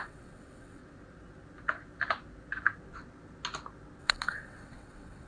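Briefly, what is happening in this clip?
Computer keyboard typing, short key clicks in small irregular groups as a folder name is typed in.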